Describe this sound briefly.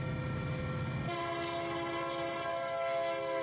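Multi-chime air horn of a Union Pacific SD70M diesel locomotive sounding at a grade crossing: a short blast.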